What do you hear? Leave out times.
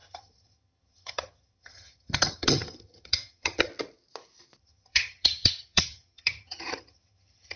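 Hard plastic clicks, knocks and scrapes as large 3D-printed parts are pushed and snapped together, about a dozen sharp sounds, some in quick clusters, with dead silence between them.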